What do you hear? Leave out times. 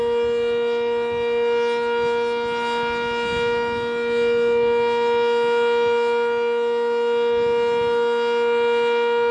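Sentry 10V outdoor warning siren sounding a loud, steady tone at constant pitch during its scheduled monthly test, swelling slightly in loudness now and then.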